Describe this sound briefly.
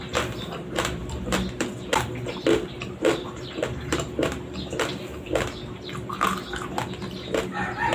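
Raw Dinurado white rice crunched between the teeth while chewing.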